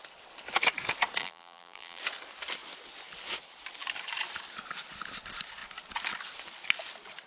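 Leaves rustling and twigs and branches snapping as a bicycle is pushed through the crown of a fallen tree, with a quick run of sharp cracks and knocks about a second in, then irregular rustling and clicks.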